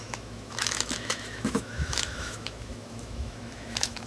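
Light crinkling and rustling of a thin plastic blind-bag packet being handled and pulled open, heard as scattered small crackles and clicks, the sharpest near the end.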